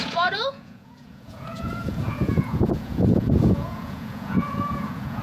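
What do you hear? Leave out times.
A plastic milk bottle with some water in it knocking and thudding on concrete as it is flipped and handled.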